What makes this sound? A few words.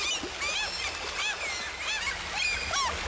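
bird flock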